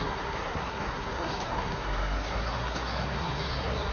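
Small birds giving short, high calls, a few single downward notes and then a quick run of high notes near the end, over a steady outdoor background hiss, with a low rumble swelling about two seconds in.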